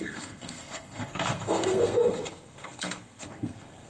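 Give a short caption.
Light clicks and taps from hands handling the open DVR's sheet-metal case and its ribbon cable, a few separate clicks spread out.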